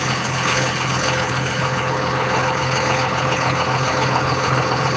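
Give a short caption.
Steady mechanical hum of an engine or motor running.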